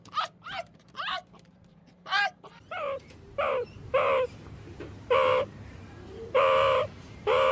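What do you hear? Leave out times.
Canine calls in three runs.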